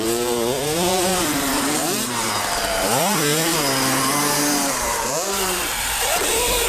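Small youth dirt bike engines revving on a motocross track, their pitch climbing and dropping again and again with throttle and gear changes, more than one bike at once.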